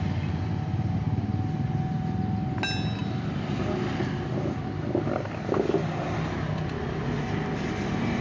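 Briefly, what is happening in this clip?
Steady rumble of motor vehicles running.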